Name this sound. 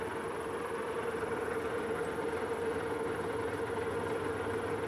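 metal lathe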